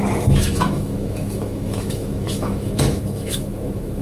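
Oracle cards being handled and turned over on a tabletop: a few soft taps and slides, the clearest about three seconds in, over a faint steady hum.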